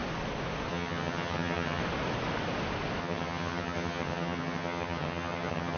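Surf washing up a sandy beach, small waves breaking and foam spreading over the sand: a steady, even rush of noise.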